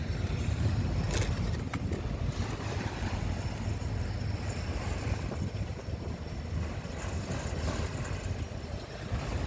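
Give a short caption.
Freight train passing close by.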